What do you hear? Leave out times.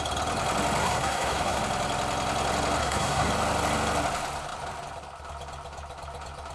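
Fiat 126p's air-cooled two-cylinder engine running on a test stand.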